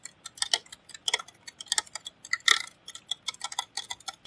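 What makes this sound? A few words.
raindrops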